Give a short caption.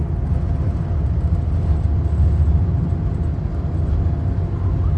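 Steady low rumble inside the cabin of a Boeing 747-8, from its engines and the airflow, with a faint steady tone above it.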